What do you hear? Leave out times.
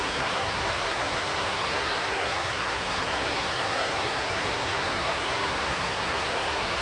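Steady, even outdoor hiss, like wind in trees or distant running water, with no distinct events.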